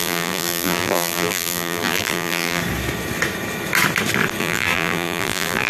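Scattered light clicks and taps, a few at first and then a quicker cluster about three and a half seconds in.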